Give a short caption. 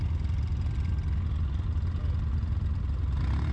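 Side-by-side UTV engine running steadily during off-road riding, a low, even drone.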